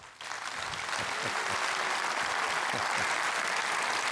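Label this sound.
audience applause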